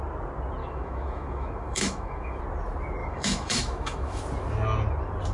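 Three sharp clicks from hand work at a car's front bumper, one about one and a half seconds in and a quick pair near three and a half seconds in, over a steady low rumble.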